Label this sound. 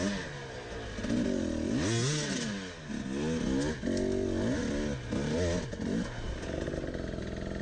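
dirt bike engine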